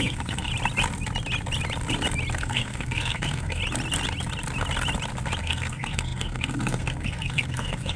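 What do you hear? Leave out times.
A flock of baby chicks peeping nonstop, many short, high chirps overlapping.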